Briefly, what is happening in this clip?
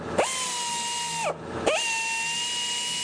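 High-speed power tool running with a steady whine.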